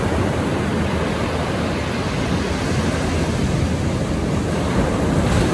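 Atlantic Ocean surf washing onto the beach: a steady, continuous hiss and rumble of breaking waves that swells slightly near the end.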